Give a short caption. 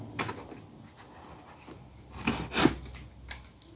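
Handling noise of a handheld gimbal being worked out of its moulded foam packaging tray: scattered rubs and small knocks of plastic against foam.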